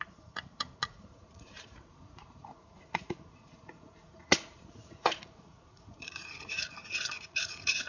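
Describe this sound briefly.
A spoon scraping and clinking in a bowl.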